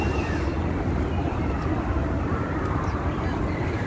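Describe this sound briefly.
Steady low rumble of city street traffic, with faint bird calls over it.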